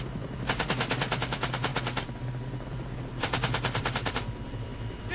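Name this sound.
machine gun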